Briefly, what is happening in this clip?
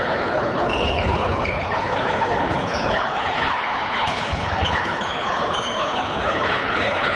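Indoor volleyball match in a large echoing sports hall: the ball struck by hands in sharp knocks while players and spectators shout and cheer.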